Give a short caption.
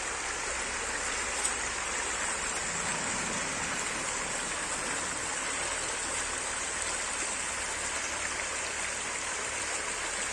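Shallow river running over stones and rippling in a steady rush of water.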